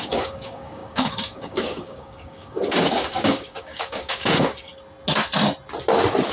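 Cardboard box being handled and opened, with irregular scrapes, bumps and rustling of packing paper, broken by short quiet pauses.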